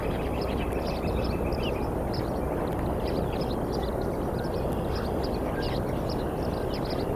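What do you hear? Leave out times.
Outdoor bird calls.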